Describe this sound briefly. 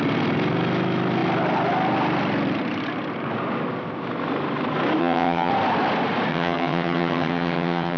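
Several motorcycle engines started and running together as a group, loud and steady.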